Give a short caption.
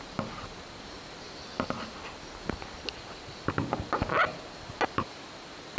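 A pet rabbit eating from a plastic cage-mounted feeder, making scattered sharp crunches and clicks.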